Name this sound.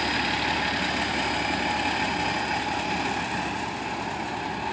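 fire truck engine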